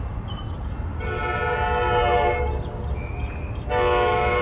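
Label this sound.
train horn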